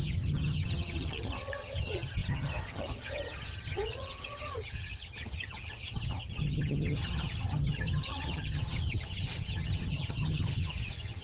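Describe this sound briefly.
Young chickens feeding in a flock, giving scattered short chirping calls over a dense high ticking.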